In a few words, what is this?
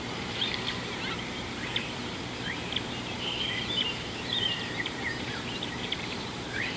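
birds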